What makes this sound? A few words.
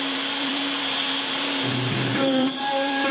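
router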